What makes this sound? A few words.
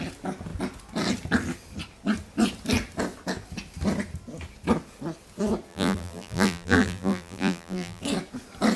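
dog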